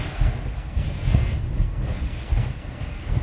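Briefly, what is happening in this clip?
Storm heard from inside a moving van on the highway: heavy rain and road spray rushing steadily over the windshield and body, with strong wind buffeting in a low rumble.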